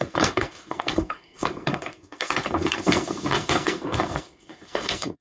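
Large dry dog food bag crinkling and rustling as hands grip and fold down its open top: a quick, irregular run of crackles that stops suddenly near the end.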